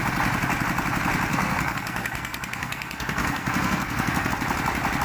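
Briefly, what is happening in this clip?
Single-cylinder diesel engine of a công nông farm tractor-truck running steadily, with a fast, even chugging pulse.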